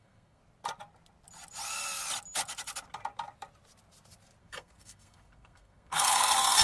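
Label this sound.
band saw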